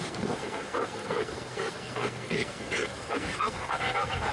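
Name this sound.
dog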